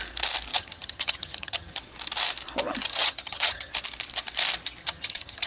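Plastic layers of a V-Cube 7x7x7 puzzle cube being turned by hand, giving irregular clicks and clacks with rustling of fingers on the cube between turns.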